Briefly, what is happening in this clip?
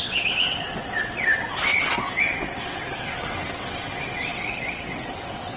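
Forest birds calling in short chirps and quick whistles over a steady insect hum.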